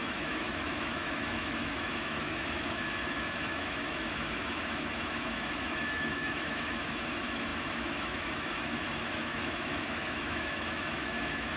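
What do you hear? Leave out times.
Laser engraver running while it etches a metal slide: a steady rushing of air from the machine's fans, with a faint high whine that comes and goes.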